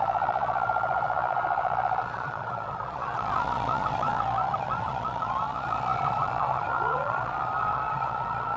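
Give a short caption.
Several vehicle sirens sounding at once in a convoy, their slow wails and rapid yelps overlapping.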